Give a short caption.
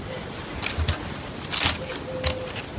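Kitten batting and pawing a foil crinkle-ball toy on carpet: scattered sharp crinkles and taps.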